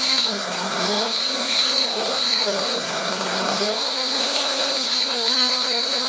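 Alpha Plus nitro engine of an RC buggy running on the bench during static break-in. Its note rises and falls three times as the throttle is gently blipped from the transmitter trigger, with a steady high whine over it.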